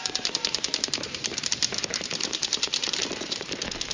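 Paintball markers firing rapid streams of shots from several players at once, a fast rattle of sharp pops many times a second.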